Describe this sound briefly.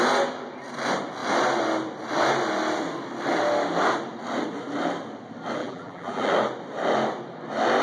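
Monster truck engine revving hard, heard from the stadium stands.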